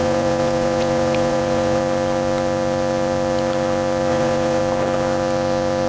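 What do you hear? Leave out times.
Steady electrical mains hum, with a few faint rustles and clicks.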